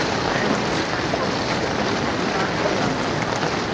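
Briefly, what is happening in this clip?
Steady rushing hiss of water: rain and floodwater running over a flooded road.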